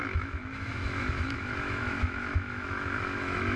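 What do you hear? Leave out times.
Race quad's engine heard from a camera mounted on the machine at speed, its pitch rising and falling with the throttle, over a loud rush of wind on the microphone. Scattered knocks come from the quad hitting bumps in the dirt track.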